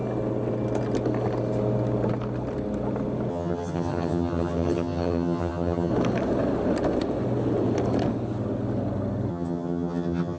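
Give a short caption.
Large-scale garden model train running on its track: a steady low hum with scattered clicks as the wheels roll over the rails.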